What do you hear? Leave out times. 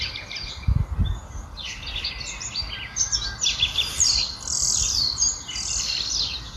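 Small birds chirping over and over.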